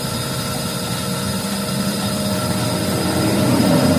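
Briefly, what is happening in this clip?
Electric motor on an engine test stand belt-driving a Harley-Davidson Shovelhead V-twin, turning the engine over without it firing.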